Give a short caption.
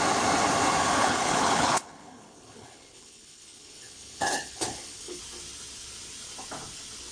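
Vidal Sassoon hand-held hair dryer running steadily, blowing hot air onto frosted refrigerator evaporator coils to melt the ice.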